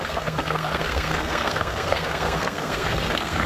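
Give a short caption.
Motorcycle engine running at a steady cruising speed, its hum holding one pitch, under a constant rush of wind over the microphone.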